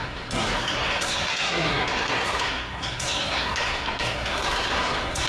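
Lat pulldown machine's weight stack, loaded with the full 150-pound stack, clanking and sliding on its guide rods as it is pulled up and let down in repeated reps.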